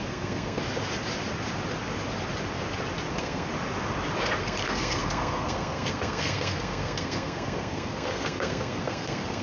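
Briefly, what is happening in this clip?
A strip of printer paper being folded and creased by hand on a tabletop.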